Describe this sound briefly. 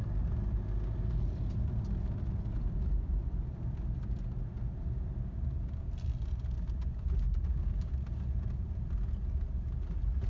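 Car cabin noise while driving: a steady low rumble of the engine and tyres on the road.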